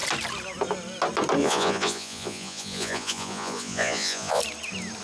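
Hooked golden dorado thrashing at the side of a boat as it is landed by hand: sharp slaps and knocks with water splashing, a quick cluster of them about one and a half seconds in and a strong one near the end.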